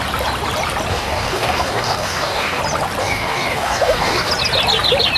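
A running stream with birds chirping and whistling over it. A quick trill of about eight notes comes about three and a half seconds in, followed by a louder swooping call near the end.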